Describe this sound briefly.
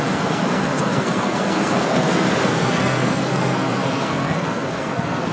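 Steady road and traffic noise heard from a moving car in city traffic.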